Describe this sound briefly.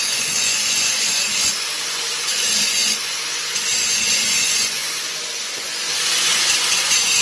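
Electric power tool fitted with two stacked cutoff wheels grinding down the steel crankshaft of a 5 hp flathead engine to remove its taper. The grinding runs continuously with short dips and surges as the wheels bite and ease off.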